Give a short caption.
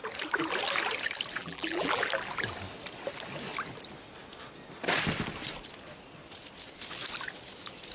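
Oars of an inflatable rubber boat dipping and pulling through lake water.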